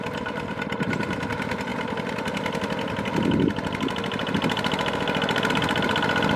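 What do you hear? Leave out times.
Two-wheel walking tractor's single-cylinder diesel engine running under load as it hauls a loaded trailer through deep paddy mud.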